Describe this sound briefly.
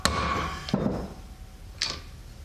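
Hammer blows on a steel drift, driving a new kingpin bushing into the kingpin bore of a Dana Spicer truck steer-axle knuckle. There are about a dozen sharp strikes at an uneven pace, each leaving a short metallic ring.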